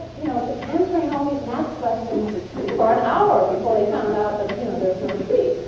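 Speech only: a woman lecturing, her voice continuous.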